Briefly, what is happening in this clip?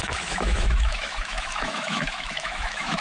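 Steady rushing of a stream, with a few sharp knocks and dull thumps as stones are set onto a dry-stone pillar.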